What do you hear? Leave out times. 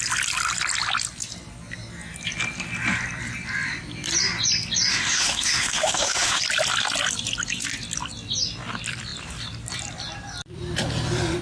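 Raw mutton pieces being washed by hand in water in a steel bowl: irregular splashing, sloshing and dripping as handfuls of meat are stirred, lifted and squeezed.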